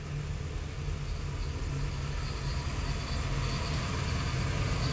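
Vortech-supercharged 427 Windsor V8 of a 1991 Ford Thunderbird Super Coupe running at low speed as the car creeps forward, a steady low rumble that grows gradually louder as it comes closer.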